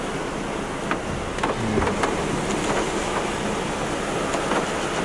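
Typhoon-driven surf and wind heard from inside a car: a steady rushing noise, with a few light ticks scattered through it.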